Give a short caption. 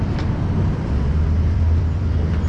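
Road traffic on a busy city avenue: cars and buses running past, with a steady low engine rumble.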